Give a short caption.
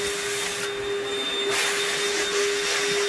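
Anway Clear Trak (Workhorse) upright vacuum running with its hose and wand, a steady motor whine over the rush of suction air.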